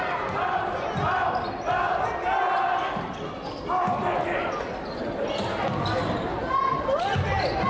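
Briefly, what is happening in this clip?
Live basketball game in a large gym: the ball bouncing on the hardwood floor amid players and spectators calling out, all echoing in the hall.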